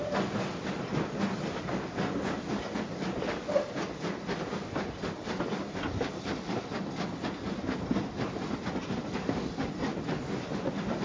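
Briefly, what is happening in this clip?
Steam locomotive heard from its footplate while working a train: a rapid run of exhaust beats over hissing steam, the beats coming faster as it gathers speed, with wheels clicking over the rail joints.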